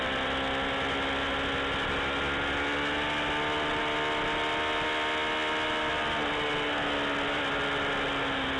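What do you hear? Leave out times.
Kawasaki ZXR400 inline-four engine heard onboard on a racetrack.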